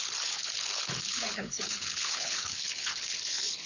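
Clear plastic packaging bag crinkling steadily as it is handled and opened.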